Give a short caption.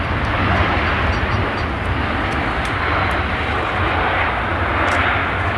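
Boeing 737 airliner touching down and rolling out on the runway.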